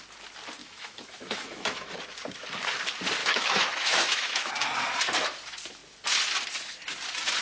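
Papers rustling and loose objects clattering as someone rummages hastily through a cluttered shelf and tosses papers about. It gets busier a few seconds in and drops off for a moment just before the end.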